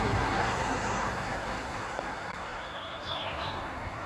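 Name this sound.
bird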